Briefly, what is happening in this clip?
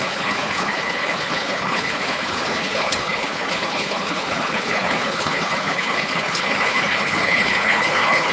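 G-scale model freight train rolling past on its track, a steady rumble and rattle of wheels on rail with a thin steady whine.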